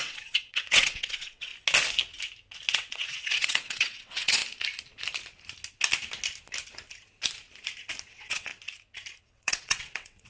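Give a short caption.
Plastic scale-model aircraft being crushed underfoot by wedge-heeled espadrille sandals: dense, irregular runs of sharp cracking, snapping and crunching of plastic parts and fragments.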